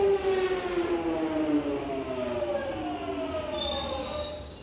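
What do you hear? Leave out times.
London Underground Jubilee line train (1996 Stock) slowing down.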